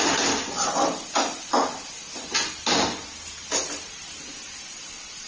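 Spoon scraping and stirring a dry banana-flower stir-fry in a steel pan, a run of short scrapes that stops about three and a half seconds in.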